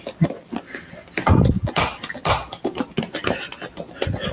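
A container of cream shaken hard by hand to churn butter, giving faint, irregular knocks and thuds, the loudest about one and a half to two and a half seconds in; the cream has almost turned to butter.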